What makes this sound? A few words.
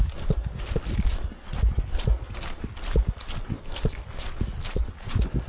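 footsteps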